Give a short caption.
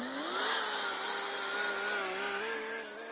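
Diesel engines of a Caterpillar crawler excavator and a dump truck running steadily.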